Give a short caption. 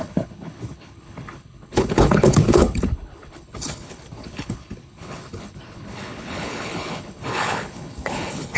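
Cardboard shipping box and the packed bag inside being tugged and shifted by hand.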